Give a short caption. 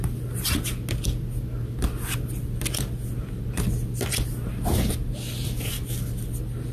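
Tarot cards being flipped through one at a time in the hand, each card slid off the stack with a faint, sharp snap in an irregular run. A steady low hum lies underneath.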